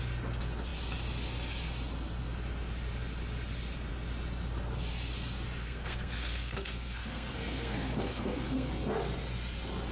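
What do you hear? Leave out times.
Oxy-acetylene torch hissing steadily as it heats an aluminium plate clamped in a vise to soften it for bending.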